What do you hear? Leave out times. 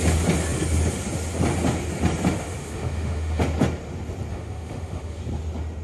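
Tokyu 8500 series electric train pulling out of a station and accelerating past.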